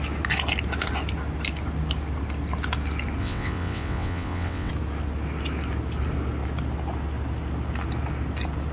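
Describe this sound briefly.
Shih Tzu biting and chewing a hard biscuit dog treat.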